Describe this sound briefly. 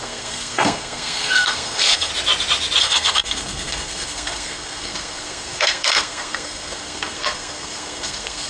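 Marker tip rubbing quickly back and forth on paper while colouring in, in bursts of fast scratchy strokes. A few sharp knocks break in.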